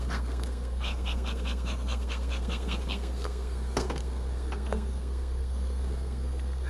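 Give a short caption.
Honeybees buzzing steadily around an open hive.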